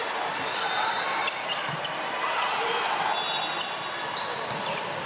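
Indoor volleyball rally on a hardwood gym court: sneakers squeaking, the ball being struck, and players and spectators calling out over the general hubbub of a large gym.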